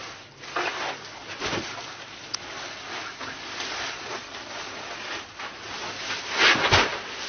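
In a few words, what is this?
grain pouring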